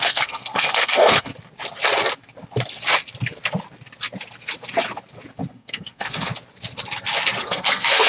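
Trading-card pack foil wrappers crinkling and tearing, with cards being handled and laid down, in faint irregular rustles that come in bunches near the start and again near the end.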